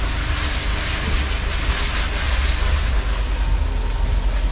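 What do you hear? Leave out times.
Car driving slowly along a rough dirt forest track: a steady low engine and tyre rumble with road noise.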